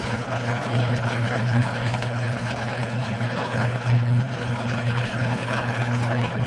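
Electrical arc from a short-circuited substation transformer, burning continuously: a steady low buzz with crackling over it.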